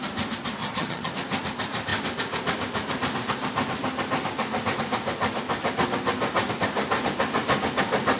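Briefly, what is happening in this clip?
Narrow-gauge steam locomotive approaching and passing, its exhaust chuffing and growing steadily louder as it nears.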